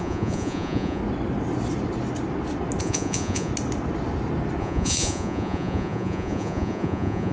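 Unboxing handling noise from packaging and accessories being handled: a quick run of light clicks about three seconds in, then one sharp click about five seconds in, over a steady low room hum.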